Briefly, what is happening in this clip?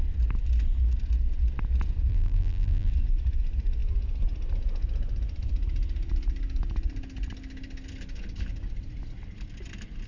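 Bobsled roller coaster car running along its open trough track at speed: a steady low rumble of the wheels mixed with wind noise on the camera.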